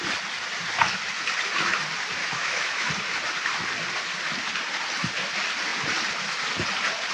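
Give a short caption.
Steady hiss of rain falling on wet trees and undergrowth, picked up by a GoPro Hero 8's internal microphone, with scattered soft taps and thuds of footsteps on a wet path.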